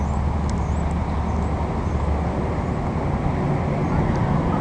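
Steady low outdoor rumble, with a few faint, short, high chirps in the first second or two.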